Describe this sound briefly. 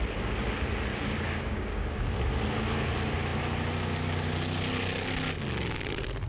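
Two off-road drag-racing vehicles' engines at full throttle on a launch down the strip, their pitch climbing as they pull away.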